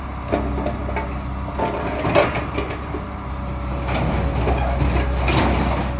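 Scrap-yard material handler with an orange-peel grapple: its engine gives a steady low drone while scrap metal knocks and clanks in the grapple and the trailer. The loudest clank comes a little under two and a half seconds in, and a denser clatter with a steady tone follows in the second half.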